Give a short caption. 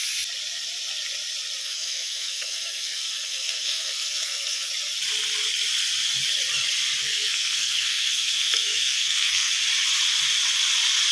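Battered chicken pieces deep-frying in hot oil in a large metal wok: a steady sizzling hiss, which shifts abruptly in level a few times.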